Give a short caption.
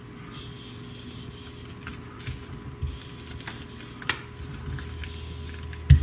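Small hand-held iron pressed and rubbed over heat-shrink wrap to tack it down onto a coil core: faint rustling and scraping.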